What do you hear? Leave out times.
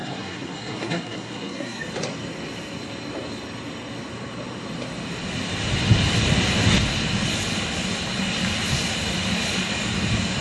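Steam locomotive standing in steam: a steady hiss and low rumble.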